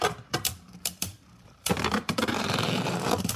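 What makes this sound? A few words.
spinning top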